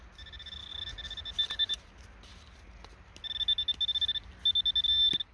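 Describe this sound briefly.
Metal detector pinpointer beeping over a buried metal target.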